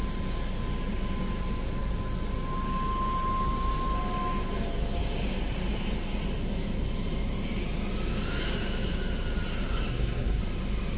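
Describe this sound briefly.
Steady jet aircraft whine over a low rumble at an airport gate, heard from inside a vehicle's cabin.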